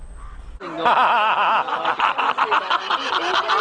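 A man laughing heartily in rapid, wavering pulses, starting suddenly about a second in.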